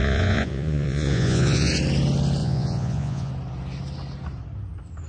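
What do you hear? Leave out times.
Ford F-250 pickup with a Snow Dogg VFX95II plow coming through at speed, its engine rising in pitch as it accelerates while the blade pushes and throws snow.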